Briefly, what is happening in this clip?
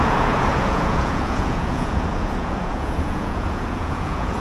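City street traffic.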